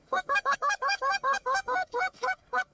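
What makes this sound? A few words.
goose call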